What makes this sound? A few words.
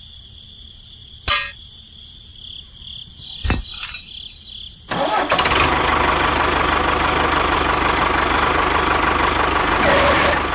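rooster, engine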